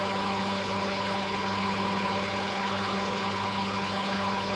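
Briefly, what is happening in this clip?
Steady machine hum made of several fixed tones, like a motor, fan or pump running without pause. A few faint, short clicks stand out here and there.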